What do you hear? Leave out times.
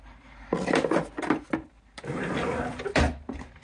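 Wooden bathroom vanity drawer being pushed shut and the cabinet door below opened.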